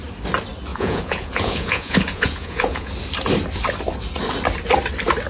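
Domestic pig eating pieces of watermelon from the straw, with irregular chewing and crunching clicks.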